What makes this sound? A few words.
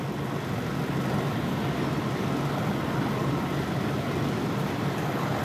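ambient noise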